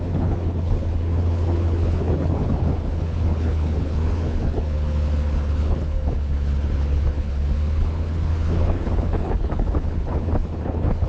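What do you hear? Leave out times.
Motorboat engine running with a steady low drone while the boat travels along a canal, with wind noise on the microphone.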